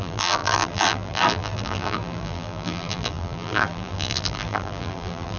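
Makita cordless drill run in three short bursts, drilling into the steel step of a backhoe. A few seconds later comes a brief run of ratcheting clicks, a zip tie being pulled tight.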